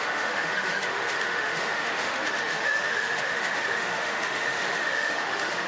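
O-gauge model freight train of tank wagons rolling past close by, its wheels clicking irregularly over the track, with a steady high-pitched whine.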